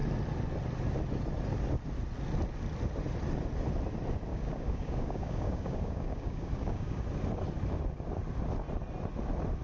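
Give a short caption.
Steady wind rush on the microphone from a moving motorcycle, with the bike's engine and road noise running underneath.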